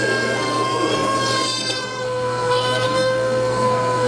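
A Dremel rotary tool cutting an opening in a wooden cabinet panel: a steady high-pitched motor whine that wavers slightly in pitch as the bit works through the wood.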